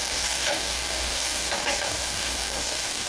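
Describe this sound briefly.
Gas wok burner running with a steady hiss and food sizzling in a carbon-steel wok, while a metal spatula scrapes and clanks against the wok at irregular moments.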